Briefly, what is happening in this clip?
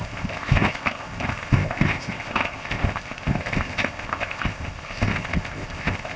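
Double-bladed kayak paddle dipping and pulling through river water, stroke after stroke, with splashing and water sloshing along the kayak's hull.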